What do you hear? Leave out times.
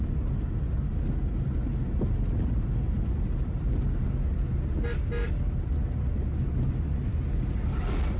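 Road and engine noise inside a moving car's cabin: a loud, steady low rumble.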